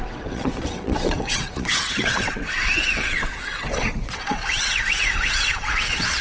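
Drag of a Penn Spinfisher 6500 Live Liner spinning reel ratcheting as a hooked fish pulls line off. Rapid clicking starts about a second in, and from about two seconds a whine rises and falls in pitch as the run speeds up and slows.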